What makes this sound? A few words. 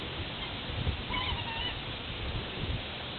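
outdoor ambience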